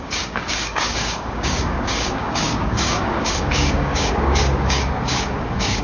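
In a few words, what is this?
spray can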